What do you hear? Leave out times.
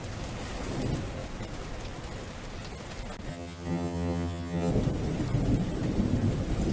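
Steady rain falling on a wet surface, an even hiss of drops.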